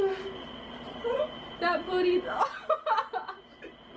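People's voices: indistinct talking and light laughter, the words not clear.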